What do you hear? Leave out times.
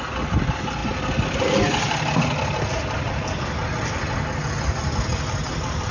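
Caterpillar D3B LGP crawler dozer's diesel engine idling steadily.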